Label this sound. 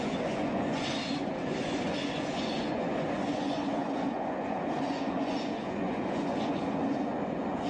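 steam train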